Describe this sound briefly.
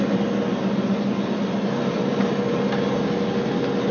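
Woodmaster planer with a helical cutterhead running empty with a steady hum.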